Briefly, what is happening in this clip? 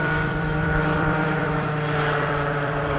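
Kolb ultralight's pusher engine and propeller passing low overhead. The note holds steady and grows louder as the plane approaches. It is loudest with the plane overhead.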